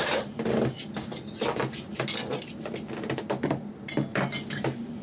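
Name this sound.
cutlery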